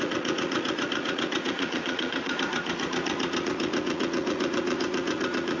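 Yanmar 155D tractor's diesel engine running steadily with an even, rapid chugging beat, freshly started and running smoothly.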